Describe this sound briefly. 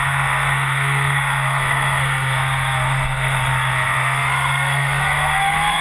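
Honda CBR1000RR inline-four with a full Akrapovic exhaust under hard acceleration on track.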